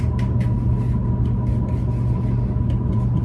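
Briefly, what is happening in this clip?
Dry plaster casting investment poured slowly from a bowl into water, giving a stream of small irregular ticks and crackles. A steady low hum and a faint steady tone run underneath.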